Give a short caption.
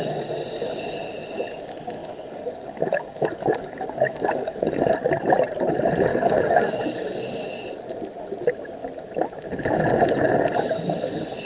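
A scuba diver breathing through a regulator underwater, about six breaths. Each breath has a short hiss on the inhale.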